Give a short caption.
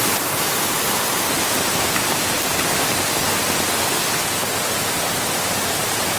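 Steady rain falling, a dense even patter.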